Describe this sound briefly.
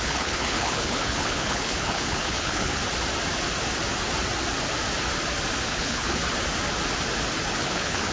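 Shiraito Falls, a wide, low curtain of many thin streams of spring water falling over a rock wall into the pool below, splashing in a steady, unbroken rush.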